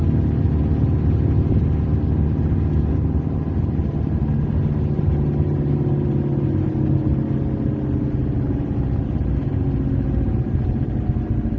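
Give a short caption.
Peugeot XD3 four-cylinder diesel engine of a Peugeot 404 pickup running at steady road speed, heard from inside the cab.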